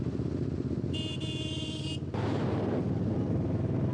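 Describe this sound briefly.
Motorcycle engines, cruiser bikes among them, running as riders pass through a street, with a steady low pulsing.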